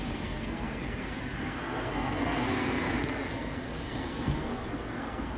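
Road traffic rumbling steadily, with a vehicle passing about halfway through.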